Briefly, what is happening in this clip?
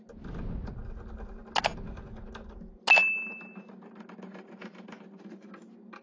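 Screwdriver turning the mounting screws of a porcelain lampholder into a ceiling box: a run of small clicks and scrapes.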